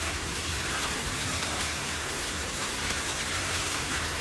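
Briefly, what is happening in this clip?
Steady fine crackling and trickling of shallow muddy water as hands work through wet mud and water, sounding like light rain. A few faint short high chirps come in over it.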